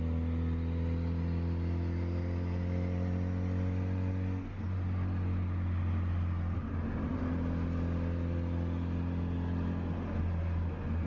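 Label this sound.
car engine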